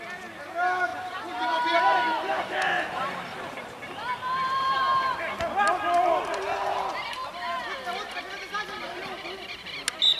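Several voices shouting and calling out at once during open rugby play, the long held calls overlapping and loudest about one and a half and five and a half seconds in.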